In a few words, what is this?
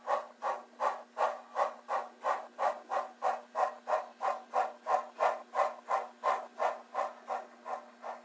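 model locomotive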